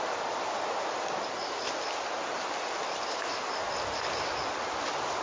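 Forest ambience: a steady outdoor hiss, with a rapid run of high, evenly spaced chirps from about a second in, broken once for a moment, and a couple of faint clicks.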